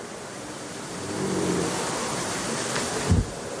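Steady rushing hiss of background noise through a pause in speech, with a faint murmur of voices and a single low thump shortly before the end.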